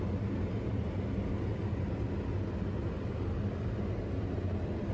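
Steady low hum and rumble of background noise, unchanging throughout, with a faint steady tone under it.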